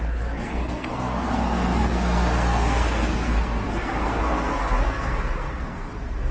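A road vehicle passing on the street alongside: its tyre and engine noise builds over the first couple of seconds, is loudest in the middle and fades away near the end, over a steady low rumble.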